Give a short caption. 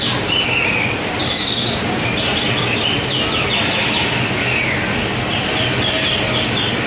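Birds chirping and trilling over and over, the calls overlapping at different pitches, above a faint steady background hiss.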